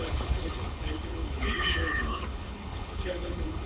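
A cat meowing: one drawn-out, high meow about halfway through, dipping in pitch at its end, and a fainter short call near the end, over a steady low rumble.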